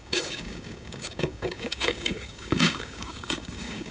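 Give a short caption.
Plastic bag crinkling and plastic parts clicking as a cordless stick vacuum's dust cup and cyclone filter are handled and emptied over a lined trash bin.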